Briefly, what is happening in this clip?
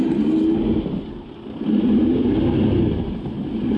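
Bass boat's outboard motor running under way, its pitch rising and falling several times as the throttle changes, with wind and water noise.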